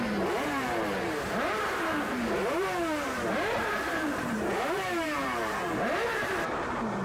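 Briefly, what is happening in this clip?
Several motorcycle engines revving over and over, with quick throttle blips whose pitch climbs and drops again and overlaps from one bike to the next.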